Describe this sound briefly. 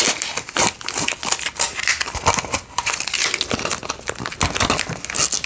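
Blue painter's tape being peeled off the back of a carved wooden piece and balled up: a continuous crackling, tearing and crinkling.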